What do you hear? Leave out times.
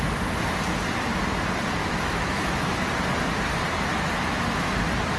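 Steady road noise of a car driving through a road tunnel, heard from inside the cabin: tyre and engine noise with a constant low hum.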